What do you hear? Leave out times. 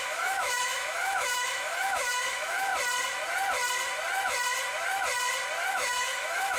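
A 5cc Class 4 tethered speed model car's two-stroke glow engine running flat out as the car circles on its tether line.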